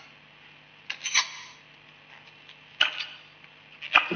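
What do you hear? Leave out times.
Dry, papery onion skin crackling and tearing as a white onion is peeled by hand.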